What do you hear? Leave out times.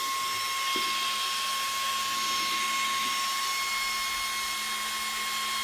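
Small high-speed fan running steadily: a constant high whine over a rush of air.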